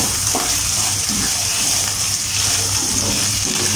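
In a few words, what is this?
frying food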